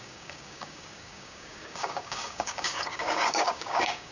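Handling noise starting about two seconds in: scraping, rubbing and small clatters as a flight controller board and its wires are lifted and turned over against a carbon-fibre quadcopter frame, with a sharper knock about four seconds in.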